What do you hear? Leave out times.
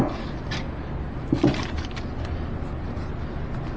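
Wooden mixing stick stirring varnish in a metal can: faint scrapes and taps.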